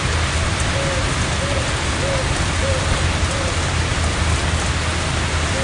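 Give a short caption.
Steady rain falling.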